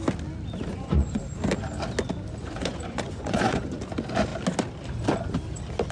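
Handling noise: a run of sharp clicks and small knocks of plastic game cases being picked over and handled, with the loudest cluster a little past halfway, over a steady low background rumble.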